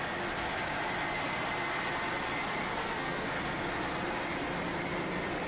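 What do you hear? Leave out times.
Don-1500B combine harvester working in barley.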